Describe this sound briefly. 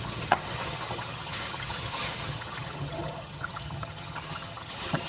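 Lemper deep-frying in hot oil in an aluminium wok: a steady sizzle with small pops and crackles.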